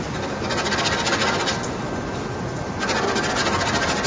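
Hands scratching and rubbing against an aluminium wing rib, in two stretches of rapid fine ticking about a second long each, one near the start and one just past the middle.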